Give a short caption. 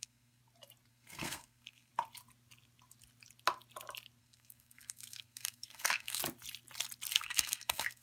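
Hands squishing, pressing and stretching green slime, giving irregular wet clicks, pops and crackles that come in clusters with quieter gaps between them. A steady low hum runs underneath.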